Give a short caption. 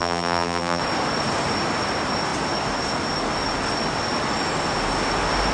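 Steady station-platform ambience.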